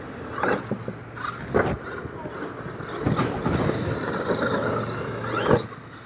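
Radio-controlled monster truck driving on loose dirt: motor running and tyres scrabbling through the dirt, with sharp knocks as it bounces, about a second in and near two seconds. The loudest thump comes just before the end, as it goes airborne off a ramp.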